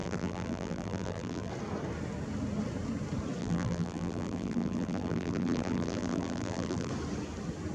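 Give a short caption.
Sea waves washing in, with wind blowing across the microphone, a steady rushing noise.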